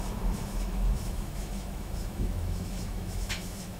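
Dry-wipe marker writing a word on a whiteboard: a run of short scratchy strokes of the felt tip on the board, with a sharp click near the end.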